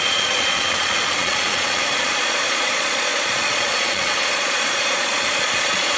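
Electric hand mixer running at one speed, its twin beaters whisking eggs and sugar: a steady high motor whine over a hiss.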